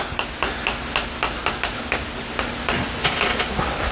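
Chalk tapping and clicking on a blackboard as a formula is written out: a quick, irregular run of sharp taps, about five a second.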